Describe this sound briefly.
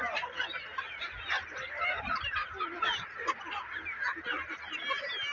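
A large flock of chickens clucking and calling over one another, a dense chatter of many short overlapping calls.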